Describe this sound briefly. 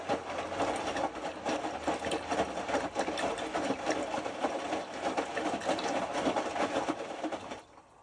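Hotpoint HF8B593 washing machine drum tumbling wet laundry in rinse water during the final rinse.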